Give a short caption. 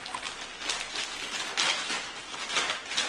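Plastic packaging bag crinkling and rustling in an uneven string of crackles as it is handled and opened by hand.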